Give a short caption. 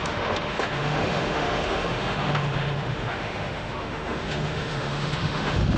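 A motor vehicle's engine running close by among the voices of a crowd.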